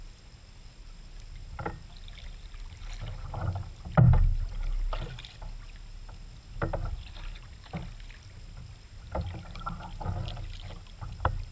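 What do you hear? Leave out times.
Kayak paddle strokes splashing and dripping in the water at an irregular pace. Three loud thumps stand out.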